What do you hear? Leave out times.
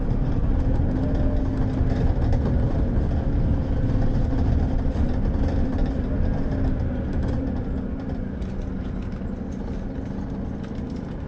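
Scania DC9 five-cylinder diesel of a Scania K280UD double-decker bus pulling hard under full throttle up a slope, heard from inside the passenger deck. The engine note sinks slowly as it works.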